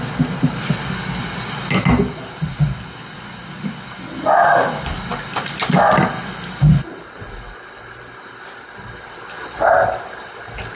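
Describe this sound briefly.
Bathroom tap running into a sink while hands are washed, with a few sharp knocks and clatters.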